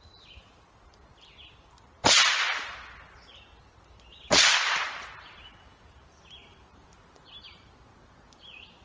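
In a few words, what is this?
rifle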